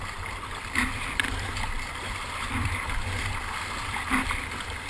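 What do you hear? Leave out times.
Kayak paddle strokes splashing and water sloshing around a sit-on-top kayak's hull, with a low rumble throughout.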